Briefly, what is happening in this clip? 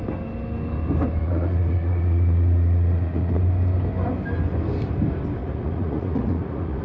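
Tobu 30000-series electric train with permanent-magnet synchronous traction motors running, heard from inside the car: a motor whine of several tones that drift slowly in pitch over a steady rumble.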